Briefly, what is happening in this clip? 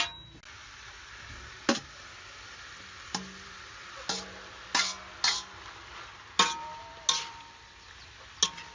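Metal spatula scraping and clanking against a metal wok during stir-frying of water spinach and beef, irregular strikes, some ringing briefly, over a steady sizzle.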